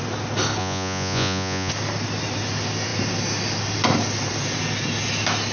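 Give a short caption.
Knife and leg of mutton knocking on a wooden chopping block during butchering: about half a dozen irregular sharp knocks.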